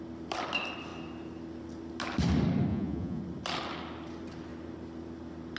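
Baseball bats striking balls in a batting cage: a string of sharp cracks, the first with a short ringing tone, and a heavy thud about two seconds in. A steady low hum runs underneath.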